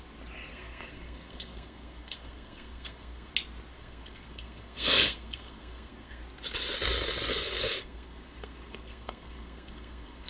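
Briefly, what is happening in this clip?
A person eating ramen noodles.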